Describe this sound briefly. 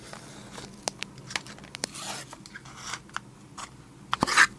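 Paper and cardboard craft pieces being handled: a string of light taps, scrapes and rustles.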